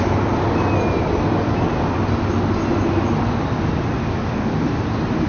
Mill Creek Pond, Alpharetta, GA, USA - Neighborhood Pond
Recording at a pond in a neighborhood park. The area is surrounded by traffic, which bleeds heavily into the recording. Birds are heard throughout. There were lots of geese, especially towards the end of the recording. There are frogs off to the right, but they're difficult to hear due to being masked by louder sounds. A group of people walked down to the gazebo next to the recorder around halfway through the session.
The recording audibly clipped a couple times when the geese started calling right in front of the recording rig. This was captured with a low cut in order to remove some of the traffic rumble.
[Tascam Dr-100mkiii & Primo EM-272 Omni mics]
Georgia, United States, February 2022